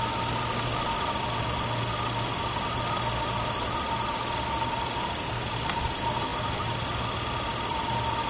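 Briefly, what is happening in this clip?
Insect chorus: a steady, high-pitched trill.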